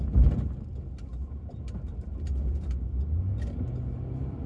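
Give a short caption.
Ford Crown Victoria's V8 engine and road noise heard from inside the cabin in slow city traffic, the engine tone rising several times as the car pulls ahead.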